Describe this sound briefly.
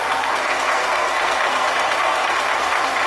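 Tractor diesel engine idling steadily, an even, unchanging run with a fast regular pulse.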